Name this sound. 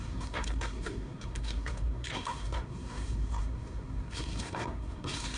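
plastic bag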